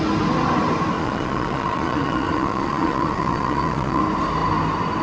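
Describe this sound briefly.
Stationary Alstom NS-16 rubber-tyred metro train standing at the platform.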